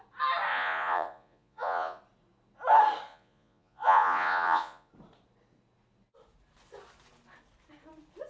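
A young woman's voice in four short, breathy outbursts within the first five seconds, the last one the longest; after that only faint sounds.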